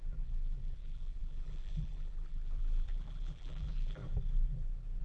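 Water splashing and sloshing about four seconds in as a flathead catfish is hauled up at the surface by hand, over a steady low rumble.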